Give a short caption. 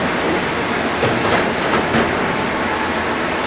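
Steady hiss and hum of factory machinery, with occasional sharp metallic clanks from steel snack trays and a large cabinet door being handled; the loudest clank.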